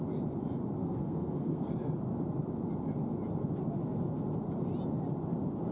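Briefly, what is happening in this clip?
Steady cabin roar of an Airbus A330-300 airliner in flight, the engine and airflow noise heard from inside the passenger cabin.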